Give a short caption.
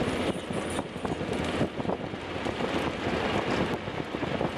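Engineless soapbox cart rolling fast downhill on asphalt: a steady rumble of its wheels on the road mixed with wind buffeting the onboard microphone, slowly growing louder as the cart gathers speed.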